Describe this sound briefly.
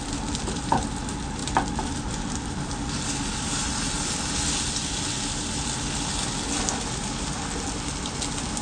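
Food sizzling steadily in a small rectangular tamagoyaki frying pan over a gas flame while it is stirred with chopsticks.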